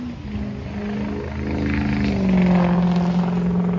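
Diesel locomotive engine of an approaching Amtrak passenger train, a steady drone whose pitch steps down slightly about a third of a second in and again about halfway through, growing louder toward the middle.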